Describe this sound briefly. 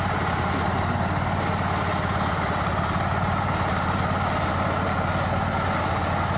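Small engine of a walk-behind corn harvester running steadily under load as the machine moves along a row of standing corn, a constant drone with a low hum.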